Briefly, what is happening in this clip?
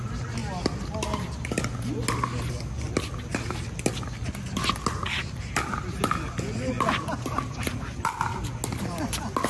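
Pickleball paddles striking a plastic pickleball in a rally, a string of sharp, irregular pops, some of them from games on the neighbouring courts.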